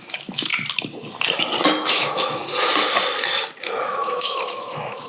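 Close-up eating sounds: chewing and smacking over braised bracken and rice, with chopsticks and spoons clicking against stainless-steel bowls.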